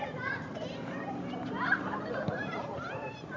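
Indistinct voices of several people talking and calling out at once, spectators and players at a high school boys' soccer match, with no words standing out clearly.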